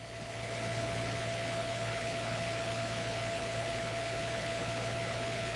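Steady in-flight cabin noise of a Piper Archer III: an even hiss with a low hum and a steady high whine. It cuts out briefly near the start, then fades in over about a second and holds.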